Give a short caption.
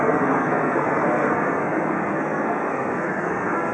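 The four Rolls-Royce RB211 turbofans of a Boeing 747-400 at takeoff thrust, heard from the ground as the jet climbs away: a steady, dense rushing noise that eases slightly.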